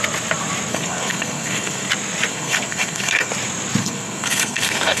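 Steel screwdriver prying and scraping at the steel frame of a small vacuum motor: irregular sharp metallic clicks and scrapes, the loudest about three seconds in, with a run of scratchy scraping around five seconds.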